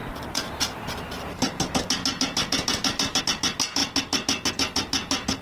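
Rapid, even knocking on the side of a metal 5-gallon bucket, about five knocks a second from roughly one and a half seconds in. The knocking agitates the freshly poured refractory cement inside so that it settles level.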